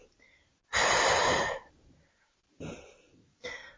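A woman's single long, breathy exhale under exertion, about a second in, while holding a raised-leg pulse; two faint short breaths follow near the end.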